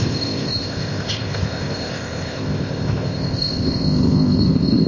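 Road and traffic noise heard while riding: a steady rumble with a thin high whine, getting louder in the last couple of seconds as a vehicle's engine draws close.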